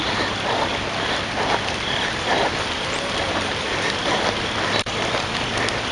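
Steady rain hissing on a wet road.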